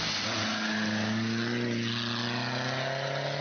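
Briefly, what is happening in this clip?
Rally car engine revving hard through the gears on a wet gravel stage. The engine note climbs, drops at each gear change several times, and builds as the car comes past, over a steady hiss of rain.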